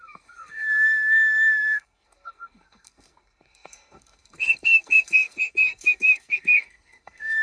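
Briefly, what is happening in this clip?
A person whistling in phrases: long held notes alternating with runs of quick, evenly spaced short notes, three bursts with pauses between.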